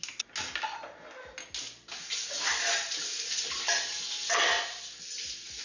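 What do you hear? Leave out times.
Metal clinks and knocks as an aluminium pressure cooker's lid is fitted and locked.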